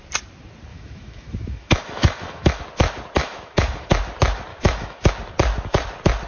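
Glock 44 .22 LR pistol firing a rapid, even string of about thirteen shots at roughly three a second, with no pause or stoppage. Two light clicks come a couple of seconds before the first shot.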